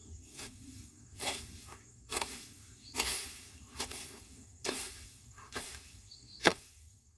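Long-handled garden hoe striking and scraping into dry soil and leaf litter, about ten chops a little more than one a second, as ground is broken up for planting lemongrass. A steady high buzz of insects runs underneath.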